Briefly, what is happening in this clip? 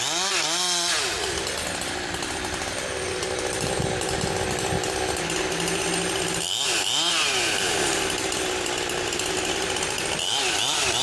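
Chainsaw running and revving as it cuts through the back-leaning cottonwood tree.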